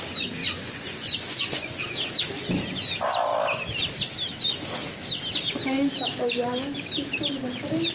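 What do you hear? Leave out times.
A brood of young chicks peeping continuously.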